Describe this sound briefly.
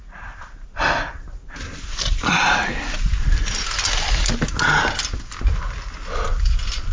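A climber breathing hard from exertion.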